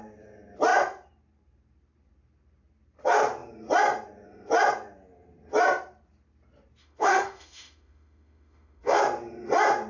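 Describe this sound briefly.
A Belgian Malinois barking at its own reflection in a mirror, as if at another dog. Short loud barks come in bursts of one to four, about twenty in all.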